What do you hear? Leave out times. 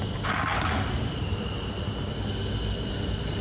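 A Bunsen burner being lit.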